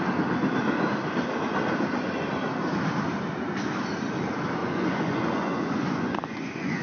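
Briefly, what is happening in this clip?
Florida East Coast Railway intermodal freight cars rolling past at speed: a steady rumble and rattle of steel wheels on rail.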